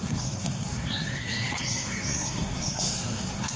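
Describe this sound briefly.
Wild birds singing: series of short, high chirps repeating throughout, with a few sharp single clicks now and then and a steady low hum underneath.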